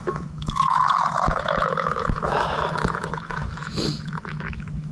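Liquid pouring from a vacuum flask into a stainless steel cup. The pour starts about half a second in and tapers off about three seconds later, with a couple of light clicks during it.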